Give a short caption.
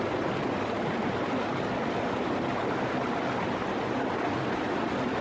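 Forest stream running.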